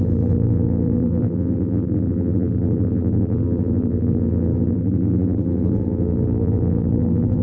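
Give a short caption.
Kawasaki Z1000's inline-four engine through a 4-into-1 Yoshimura carbon exhaust, running under way: a steady note that climbs slowly and steps down several times.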